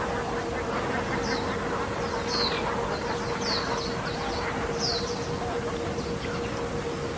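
Birds calling in the open: a handful of short, high chirps that fall in pitch, over a steady noisy background with a faint constant hum.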